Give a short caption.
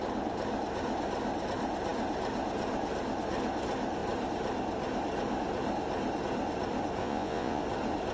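Diesel locomotive's engine running steadily and loudly as the locomotive moves slowly along the track.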